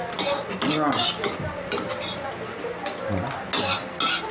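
Metal spoons clinking and scraping against ceramic bowls as people eat, with a few sharp clinks near the end.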